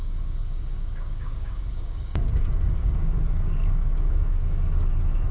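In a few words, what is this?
car engine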